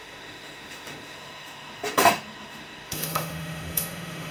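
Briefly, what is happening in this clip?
Wooden boards knocking and sliding as they are handled, a few sharp knocks over a faint hum.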